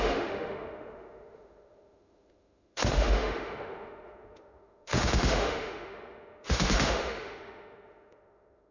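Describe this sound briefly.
Châtellerault FM 24/29 light machine gun firing four short bursts of automatic fire in 7.5×54mm French, the later bursts with several shots each.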